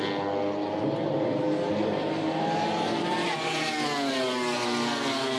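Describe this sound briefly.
Engines running, several pitched engine notes at once over a steady rumble.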